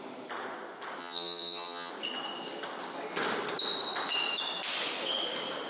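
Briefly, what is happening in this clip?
Table tennis ball hits, each a short high ping. A few scattered pings come first.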